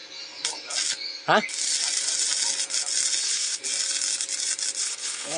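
Stick-welding arc from an inverter welding machine, struck about a second in, then crackling and sizzling steadily as the electrode burns against the steel plate.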